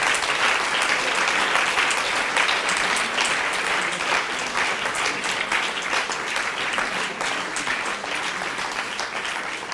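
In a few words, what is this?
applause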